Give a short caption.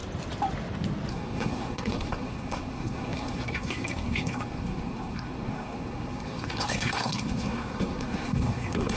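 Hands squeezing and pressing a wet, soft lump in a large metal basin with a little liquid in it.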